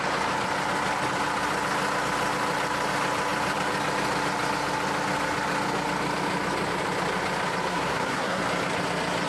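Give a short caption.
Caterpillar 428E backhoe loader's diesel engine idling steadily.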